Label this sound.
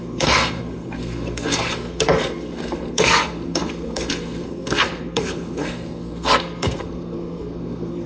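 spatula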